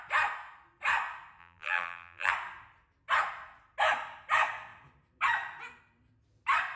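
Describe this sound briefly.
A young Australian cattle dog (blue heeler) barks over and over: about a dozen sharp barks, some in quick pairs, with short pauses between them.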